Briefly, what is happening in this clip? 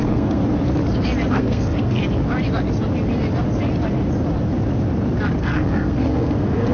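Steady low rumble of an airliner cabin in flight, engine and airflow noise at an even level throughout, with indistinct voices faintly underneath.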